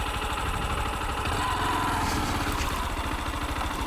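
Motorcycle engine idling with a steady low pulsing. About one and a half seconds in, a louder stretch of noise rises over it for a little over a second.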